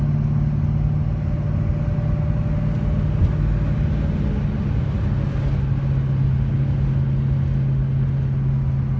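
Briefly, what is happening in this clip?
1970 Pontiac GTO V8 engine running at a steady light cruise, heard from inside the cabin along with road noise.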